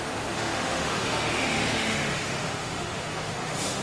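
Road traffic: a motor vehicle passing, its noise swelling and fading about two seconds in, over a steady low hum.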